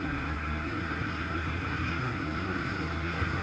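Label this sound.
ATV engine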